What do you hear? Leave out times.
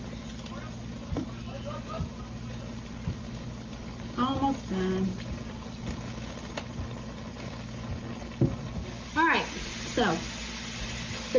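Ground beef cooking in a large pot, stirred with a wooden spoon: a low steady sizzle over a constant low hum, with occasional sharp clicks and knocks of the utensils against the pot.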